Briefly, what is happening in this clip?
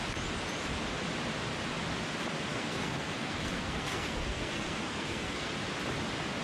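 Hikers' footsteps on a trail of dry leaves and twigs, a few faint crunching steps over a steady rushing outdoor background.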